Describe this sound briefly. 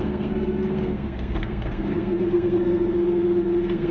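Car engine and tyre noise heard from inside a moving car's cabin, the engine note rising and falling with speed and gear changes.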